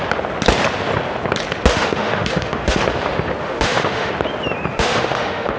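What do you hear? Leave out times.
New Year's fireworks rockets bursting: a dense run of bangs over a continuous crackle.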